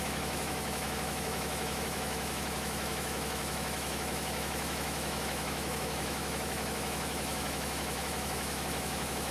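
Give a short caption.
Sawmill band saw machinery running steadily, an even mechanical drone with a steady whine.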